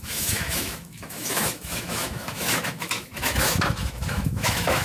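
Irregular rubbing and scraping strokes as twine is pulled and worked along a wrapped pipe.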